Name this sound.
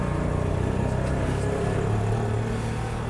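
engine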